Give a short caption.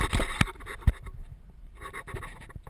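Handling noise on a small camera being grabbed, tumbled and carried: irregular rubbing and scraping against the microphone, broken by several sharp knocks.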